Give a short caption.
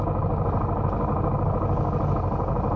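A vehicle engine running steadily with continuous road noise, as heard while riding along.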